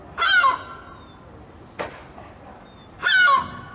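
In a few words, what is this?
gull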